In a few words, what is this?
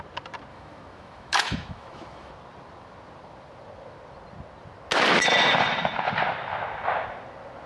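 shotgun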